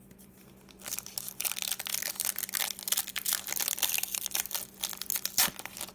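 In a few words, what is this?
pack wrapper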